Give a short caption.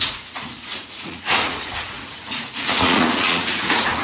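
A tile-clad wooden vanity countertop being wrenched off a bathroom wall.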